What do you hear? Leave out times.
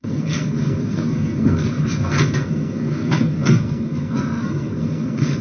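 Steady low rumble of background noise with a few sharp clicks and knocks scattered through it.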